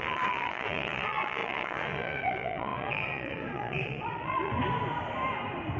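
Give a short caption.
Gymnasium crowd noise: many voices chattering and calling in a large hall.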